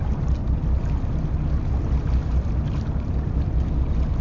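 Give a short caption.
Harbour tugboat's diesel engines running under load with a steady low drone while it tows a container ship on a line from the bow.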